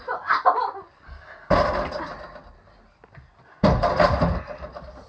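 Two loud slams against a door, about two seconds apart, each starting suddenly and trailing off in a rattle. A couple of sharper knocks come before them.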